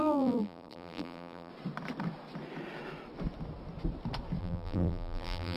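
A short vocal 'whoa' falling in pitch at the start, then faint knocks and one sharper thump about five seconds in, from a kayak bumping against the launch dock.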